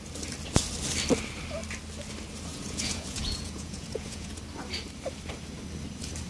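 Straw crackling and rustling with scattered small clicks as a doe rabbit and her kits shift about in a straw nest while nursing; two sharp clicks about a second in are the loudest.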